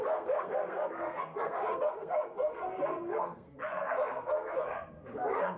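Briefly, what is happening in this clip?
Many shelter dogs barking, yipping and howling together in a dense, continuous chorus.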